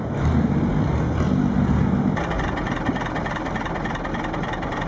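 Long-tail boat engine running as a boat comes toward the shore, an even low drone. At about two and a half seconds this changes abruptly to a long-tail boat's exposed car engine heard up close from on board, running fast with a loud, rapid, even beat.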